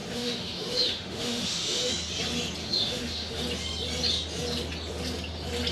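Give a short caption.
Brastemp BWK12 top-loading washing machine agitating a load in water during its wash stage: the agitator turns back and forth, giving a rhythmic swishing and sloshing of water over a steady low hum.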